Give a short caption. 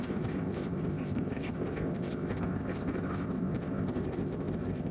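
Distant roar of a Falcon 9 rocket's nine Merlin engines during liftoff and early climb: a deep rumble laced with rapid, irregular crackling, growing steadily louder.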